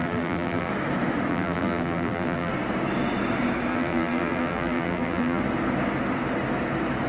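Steady, unchanging machine hum and hiss from a powered-up 220-ton hydraulic CNC press brake, its hydraulic power unit running at idle.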